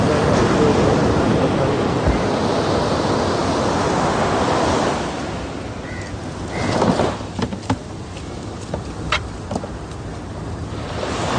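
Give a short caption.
Sea surf washing onto a beach.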